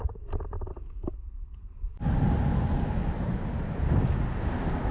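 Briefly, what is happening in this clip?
Splashing and knocking as a smallmouth bass is let go over the side of an aluminum boat, many sharp knocks over a low rumble.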